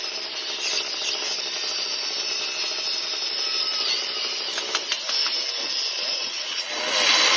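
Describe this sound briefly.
Table saw's circular blade ripping a long wooden board lengthwise, a steady high-pitched cutting sound over the running motor.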